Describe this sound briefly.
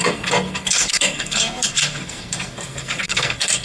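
Irregular light clicks and metallic clinks of a metal swing-bench frame being assembled: tubes knocking against the wooden slats and bolts fitted and turned by hand.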